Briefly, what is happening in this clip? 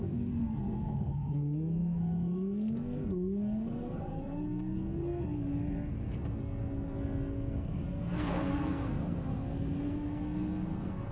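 Audi R8's V10 engine driven hard on a track lap.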